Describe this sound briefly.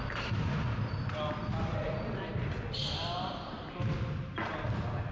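Badminton rackets striking a shuttlecock and players' shoes on a wooden court floor, sharp hits at irregular intervals in a large hall, with voices in the background.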